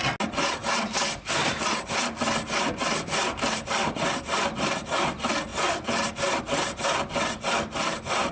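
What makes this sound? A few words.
hand saw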